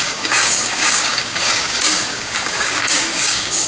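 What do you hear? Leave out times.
Mozzarella being grated on a coarse stainless-steel box grater: irregular soft rasping strokes, with a few sharp clicks of the grater knocking along the way.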